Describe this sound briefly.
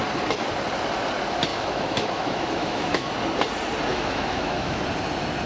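Diesel passenger train running through a station, its engine droning steadily while the wheels click over rail joints.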